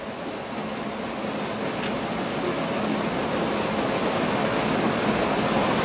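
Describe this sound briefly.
Steady rushing air of a large pedestal fan blowing.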